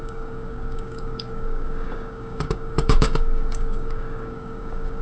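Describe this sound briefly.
Small, sharp metal clicks and taps in scattered clusters from steel tweezers working against a pin-tumbler lock cylinder and its follower while a spring is fished out of a pin chamber. A faint steady hum runs underneath.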